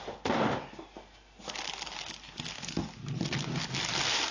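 A clear plastic protective bag around an AIO liquid-cooler radiator crinkles and rustles in bursts as hands handle and open it, loudest near the end. There is a short sharp tap about three seconds in.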